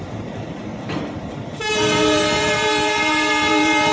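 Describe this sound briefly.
WDM-3D diesel locomotives rolling slowly past with a steady engine and wheel rumble.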